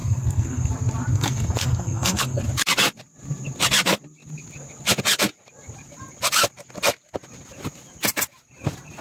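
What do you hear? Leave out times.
Cordless impact driver hammering screws into a plywood speaker cabinet in short rattling bursts.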